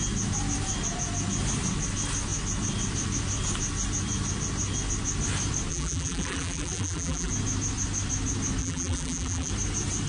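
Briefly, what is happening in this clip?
A cricket's steady, high, pulsing trill, with a few faint taps and rustles.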